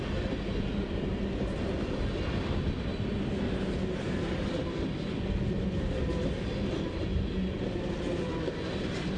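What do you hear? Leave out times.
Empty coal hopper cars rolling past, with a steady rumble of steel wheels on rail and scattered clicks as the wheels cross the rail joints.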